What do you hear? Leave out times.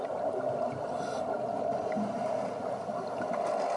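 Scuba breathing heard underwater: a steady muffled regulator and water noise.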